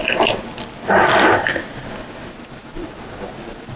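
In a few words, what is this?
sniffing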